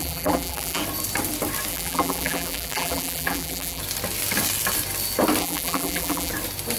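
Shallots, garlic and chillies frying in peanut oil in a non-stick wok, sizzling steadily while a wooden spatula stirs them, with frequent short taps and scrapes against the pan. They are being fried hot to char and caramelize.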